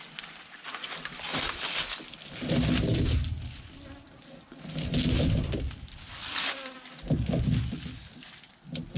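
Heavy steel tyre chain rattling and clinking in repeated bursts as it is lifted and draped over a truck's rear dual tyres, with some duller thuds of chain on rubber.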